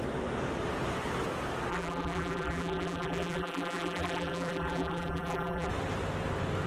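Steady, continuous roadside traffic noise.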